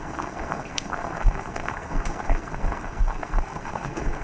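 Saucepan of water at a rolling boil with spaghetti cooking in it, bubbling and popping irregularly, with occasional low bumps.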